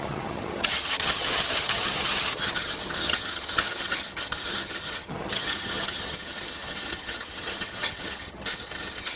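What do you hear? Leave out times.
Wire-feed welding arc crackling steadily as beads are laid on the steel drift trike frame.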